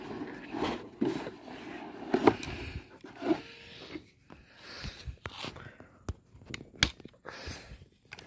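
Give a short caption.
A partly plastic air rifle being lifted out of its moulded pulp packaging tray and handled: cardboard scraping and crunching, with scattered sharp clicks and knocks.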